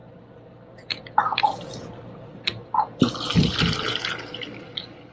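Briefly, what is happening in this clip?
Soda fountain pouring cola from its nozzle into a paper cup.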